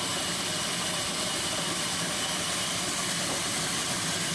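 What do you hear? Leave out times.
Belt-driven sawmill rip saw running and ripping rain tree slabs, a loud, steady high hiss and whine.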